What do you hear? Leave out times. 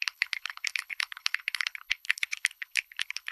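Continuous fast typing on an SPM AL66A full-aluminium 66-key mechanical keyboard: a dense, even stream of crisp keystroke clicks.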